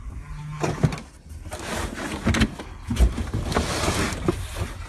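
Cardboard packing being handled and slid around inside a shipping box: scraping and rustling of cardboard on cardboard, with a few light knocks.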